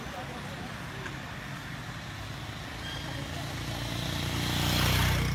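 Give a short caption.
Street traffic.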